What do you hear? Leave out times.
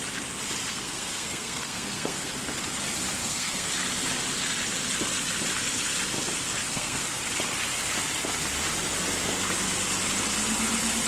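Steady rain with the even noise of tyres on the wet road as cars pass close by.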